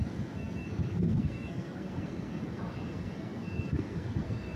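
NJ Transit electric push-pull commuter train, with an ALP-46A locomotive pushing from the rear, pulling slowly out of the station: a low, uneven rumble with a louder thump about a second in.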